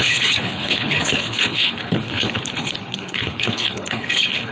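A metal knife chopping set jelly in a clear plastic tub, with irregular sharp clicks and taps of the blade against the plastic, a few a second.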